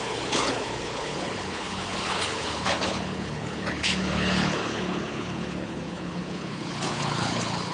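A motor vehicle's engine running, its low hum swelling around the middle and again later, with a few sharp clicks.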